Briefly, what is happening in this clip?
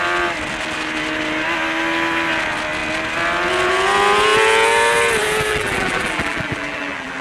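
Onboard sound of a Kawasaki ZXR400's high-revving inline-four engine at racing speed. The revs climb and drop in several long sweeps as the bike accelerates out of corners and shuts off for the next one.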